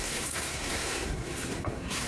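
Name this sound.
plastic wrap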